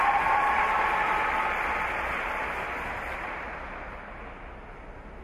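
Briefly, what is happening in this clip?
Audience applauding the announced skater.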